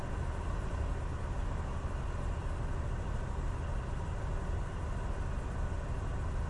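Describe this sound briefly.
Semi truck's diesel engine and road noise heard from inside the cab while cruising on the highway: a steady low drone that does not change.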